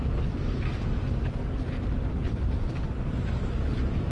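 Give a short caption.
Outdoor promenade ambience: a steady low rumble of wind on the microphone and road traffic.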